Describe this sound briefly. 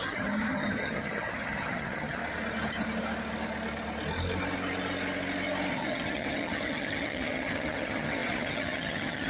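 JCB 3CX backhoe loader's diesel engine running steadily, its note stepping up and down a few times as the hydraulics work the loader arm and four-in-one bucket. A single sharp knock late on.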